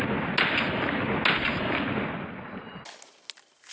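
Pistol shots about a second apart, each loud report running into the next, dying away about three seconds in. A couple of faint clicks follow near the end.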